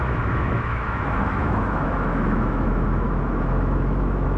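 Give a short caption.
Kia Rondo exhaust heard close to the tailpipe while driving.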